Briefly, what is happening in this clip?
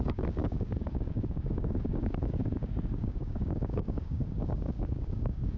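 Wind buffeting a microphone held at the window of a moving car: a loud, steady low rumble with frequent small crackles.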